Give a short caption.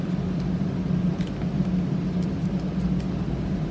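Origami paper rustling and crinkling as it is folded and creased by hand: soft, scattered crackles over a steady low hum.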